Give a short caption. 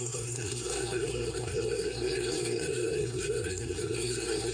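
Tractor-driven threshing machine running steadily while millet stalks are fed in: a continuous, even drone of the tractor engine and the spinning thresher drum.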